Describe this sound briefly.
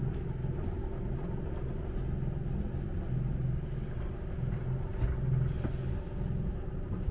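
A sailing yacht's inboard diesel engine running steadily as the boat motors under engine: a constant low rumble with a steady hum over it.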